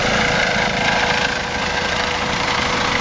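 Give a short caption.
Eurocopter EC135 air ambulance helicopter coming in to land, its rotor and turbine running loud and steady.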